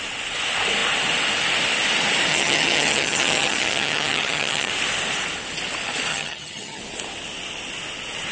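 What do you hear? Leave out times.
Small sea waves breaking and washing up onto a sandy beach.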